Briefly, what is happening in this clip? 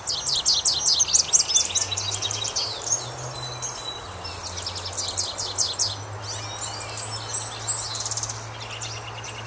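Outdoor ambience of birds chirping and singing over a steady low hum.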